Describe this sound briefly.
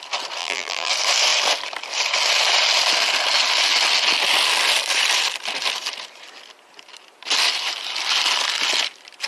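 Tissue paper crinkling and rustling as it is handled in a shoebox.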